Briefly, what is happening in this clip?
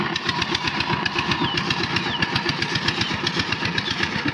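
Single-cylinder diesel engine of a two-wheel power tiller running steadily with a rapid, even chugging while the tiller works through deep paddy mud.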